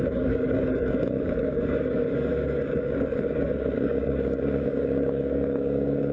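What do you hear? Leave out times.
Kawasaki Ninja ZX-10R SE's inline-four engine running at steady road speed, heard from a camera mounted on the bike, with wind rushing over the microphone.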